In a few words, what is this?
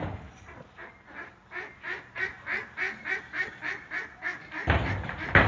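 duck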